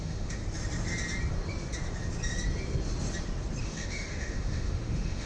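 Mixed freight train of boxcars and tank cars rolling past close by: a steady heavy rumble of steel wheels on rail, with some clacking and many short, high-pitched wheel squeals.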